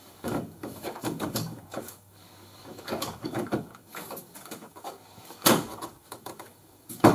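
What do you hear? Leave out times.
Irregular plastic clicks, knocks and rattles as a car headlight assembly is handled and fitted into the front end by hand.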